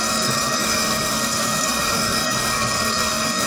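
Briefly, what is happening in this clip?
An ultrasonic tank system running in a water-filled plastic container, with a small motor-driven circulation pump: a steady hiss carrying many steady tones.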